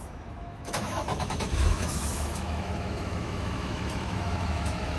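Hino box truck's diesel engine cranked by its starter about a second in, catching and then running steadily.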